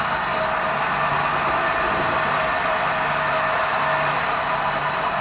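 Sawmill saw running and cutting as a squared meranti timber is fed through the blade: a loud, steady rushing whine with one held tone and a low hum that comes and goes.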